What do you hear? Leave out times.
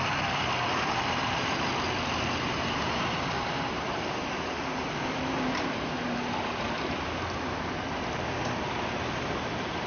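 Street traffic in the snow: buses and other motor vehicles passing on a snowy road.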